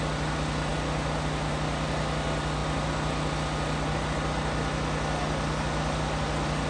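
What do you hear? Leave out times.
An engine running steadily at idle: a constant, unchanging mechanical drone with a strong low hum.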